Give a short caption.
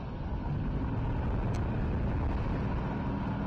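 Motorboat engine running steadily, mixed with wind on the microphone and water rushing past the hull.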